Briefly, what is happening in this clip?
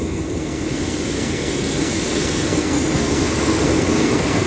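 Diesel-hauled passenger express train pulling slowly into the station along the platform.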